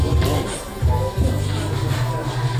Istanbul, Istiklal - Walk on Istiklal Caddesi with a shoppin mall visit
22 August